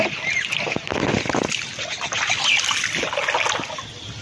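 Pond water sloshing and splashing around a person's legs as they wade through the shallows, in irregular strokes with a louder burst of splashing about a second in.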